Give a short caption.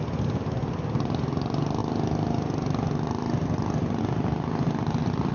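Small fishing boat's engine running, getting louder as the boat comes closer.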